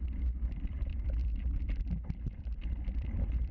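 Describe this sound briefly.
Steady low rumble and wind buffeting on the microphone of an action camera on a cyclocross bike ridden fast over a rough grass-and-dirt course. Scattered sharp knocks and rattles come from the bike jolting over bumps.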